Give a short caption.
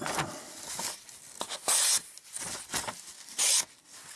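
A knife's D2 steel blade slicing through sheets of thin red paper: several short cutting strokes with rustling of the paper between them.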